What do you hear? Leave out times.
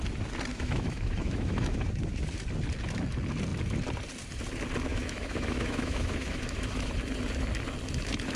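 Wind rushing over an action camera's microphone as a Giant Reign enduro mountain bike rides a forest trail at speed, with its tyres rumbling and the bike rattling and knocking over roots and rough ground.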